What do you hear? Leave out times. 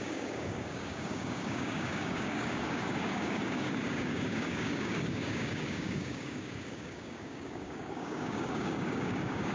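Black Sea surf breaking and washing up a pebble beach.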